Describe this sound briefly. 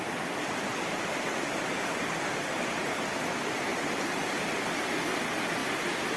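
The Nikhaloy waterfall: a steady, even rush of falling water that slowly grows a little louder.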